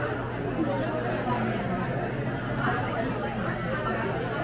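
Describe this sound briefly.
Crowded bar room full of people chatting, many voices overlapping in a steady babble.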